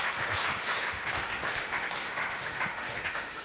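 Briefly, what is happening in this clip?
Audience applauding.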